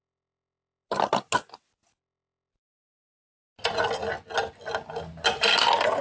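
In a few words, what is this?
marble run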